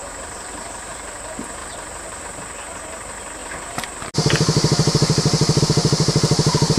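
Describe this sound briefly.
A vehicle engine idling steadily.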